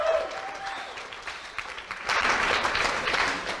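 Audience applauding, with a held cheer at the start and the clapping growing louder about two seconds in.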